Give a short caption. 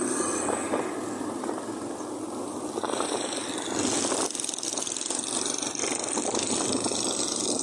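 City street traffic and wind rush heard from a moving vehicle, with engines running nearby.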